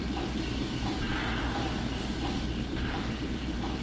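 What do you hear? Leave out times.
Sci-fi space station repair bay ambience heard from close by: a steady low machine hum under constant mechanical noise.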